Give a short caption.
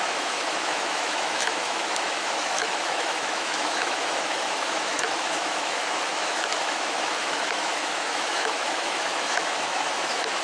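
TOPS Tom Brown Tracker knife chopping into a wooden stake to sharpen its point.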